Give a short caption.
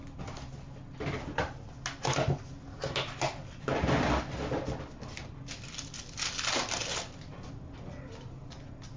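Hockey card packs and their cardboard hobby box being handled.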